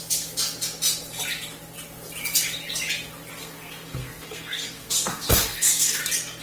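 Kitchen handling noises: a whipped-cream aerosol can, cups and a soda bottle picked up and set down on a stone countertop, with scattered light clicks and rustles and two dull thumps about three and a half and five and a half seconds in.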